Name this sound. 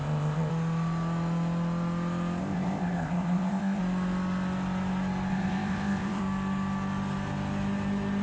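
race car engine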